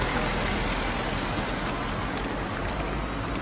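Steady outdoor background noise: an even rushing hiss with a low hum beneath it and no distinct events.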